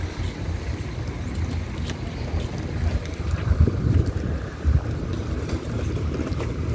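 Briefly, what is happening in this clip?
Wind buffeting the microphone: a low, uneven rumble.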